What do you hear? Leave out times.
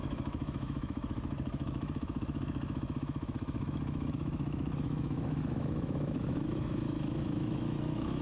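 Beta 350 enduro motorcycle's four-stroke single-cylinder engine accelerating up through the gears.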